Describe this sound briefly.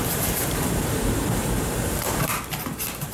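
Scissors cutting the packing tape along the seam of a cardboard box: a scatter of short snips, scrapes and cardboard rustles.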